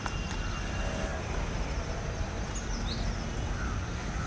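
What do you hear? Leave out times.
Outdoor ambience: birds calling briefly several times over a steady background hiss with a low rumble underneath.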